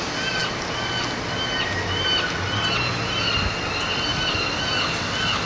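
Night-time city alley ambience: a steady hum of distant traffic, with a run of short, high chirps repeating about twice a second throughout.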